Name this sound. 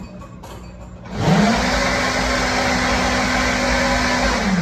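electric motor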